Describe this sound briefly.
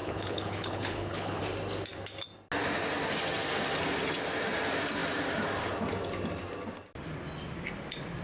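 Metal lathe running and cutting metal: a noisy cutting sound over the steady hum of its motor.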